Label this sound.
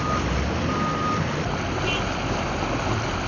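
reversing alarm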